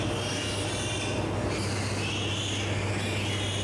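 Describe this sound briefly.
Piglets squealing over and over in a farrowing shed, long high-pitched squeals overlapping one another, over a steady low hum.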